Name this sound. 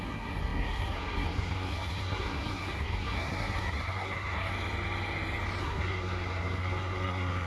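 truck engine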